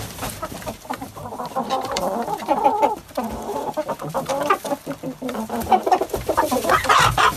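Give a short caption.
A flock of Brahma chickens clucking and murmuring in low, drawn-out calls.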